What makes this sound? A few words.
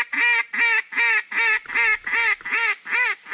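duck call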